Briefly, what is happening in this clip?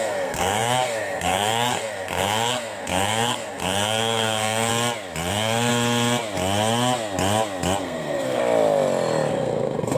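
Two-stroke chainsaw ripping a coconut trunk lengthwise.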